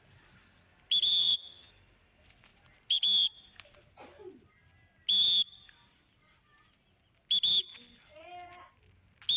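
A person whistling: five short, loud, high whistles at a steady pitch, about two seconds apart, calling a circling pigeon to come down. Faint bird chirps can be heard between the whistles.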